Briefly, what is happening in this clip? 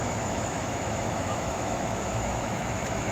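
Steady outdoor background.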